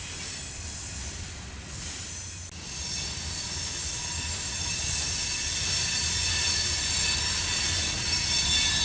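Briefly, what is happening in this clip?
Empty rock hopper cars of a freight train rolling past.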